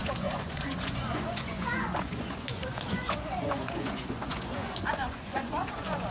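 Outdoor garden ambience: faint voices talking at a distance, with scattered light clicks and footsteps over a low steady rumble.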